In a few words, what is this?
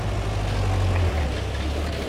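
jeep engine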